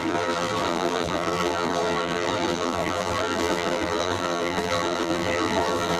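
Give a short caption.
Drill press running, spinning a bolt head against 1000-grit sandpaper to sand it smooth: a steady motor hum mixed with the rasp of abrasive on metal.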